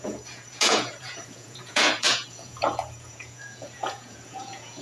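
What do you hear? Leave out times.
Metal ladle stirring soup in a stainless steel pot.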